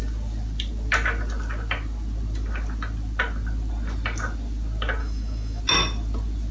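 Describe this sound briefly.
Silicone spatula scraping and tapping inside a blender jar as thick green chile salsa is scraped out into a glass bowl: scattered soft clicks and knocks.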